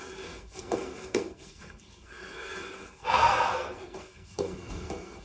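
Shaving brush working lather over a scalp: soft, faint brushing strokes, with a louder breath about halfway through.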